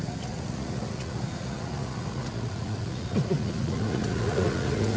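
Motorbike engine running steadily on a nearby road, its hum slowly growing louder as it approaches.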